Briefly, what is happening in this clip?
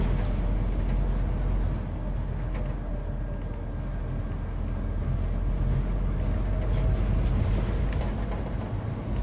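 Scania CN230UB single-decker bus on the move, heard from inside the passenger saloon.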